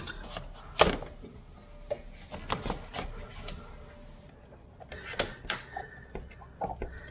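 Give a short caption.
Hand tools clicking and clinking against metal in a tight spot around an engine, with irregular sharp knocks, a few of them ringing briefly.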